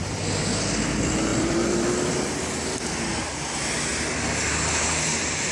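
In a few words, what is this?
wind noise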